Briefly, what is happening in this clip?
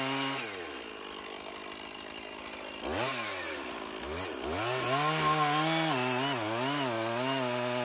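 Stihl two-stroke chainsaw with a 20-inch bar cutting through logs. The engine runs at high revs under load with its pitch wavering in the cut.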